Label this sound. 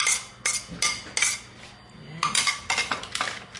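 dishes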